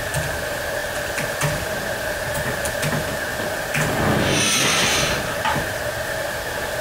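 Sparse light keystrokes on an Apple aluminium keyboard, a short breathy puff of air about four and a half seconds in, and a couple of mouse clicks near the end, over a faint steady hum.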